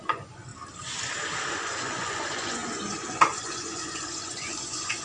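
Hot oil sizzling steadily as a batter-coated banana slice deep-fries for pazham pori (banana fritters), starting about a second in. A few sharp clicks sound over it, the loudest a little past three seconds.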